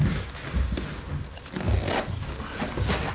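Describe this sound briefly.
Handling noise of a camcorder being moved and set up.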